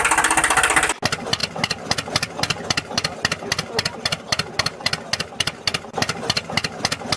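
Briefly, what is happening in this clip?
Tractor engine sound: a steady, rough running noise.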